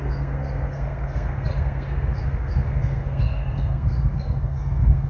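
A small bird singing a short chirp repeated about three times a second, fading out about three and a half seconds in, over a steady low hum and rumble.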